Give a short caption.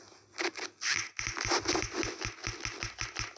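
Typing on a smartphone's on-screen keyboard.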